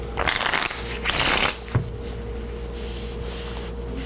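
A deck of playing cards being shuffled by hand in two quick rustling bursts over the first two seconds, ending in a sharp tap, then only a faint steady hum.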